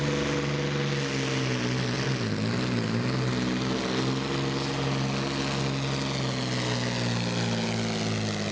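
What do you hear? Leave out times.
Volvo FH16 pulling truck's diesel engine at full throttle, dragging a weight sled, with its pitch slowly sinking under the growing load.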